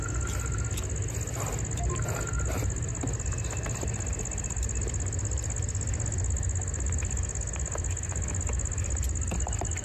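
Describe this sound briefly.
Steady high-pitched insect buzz.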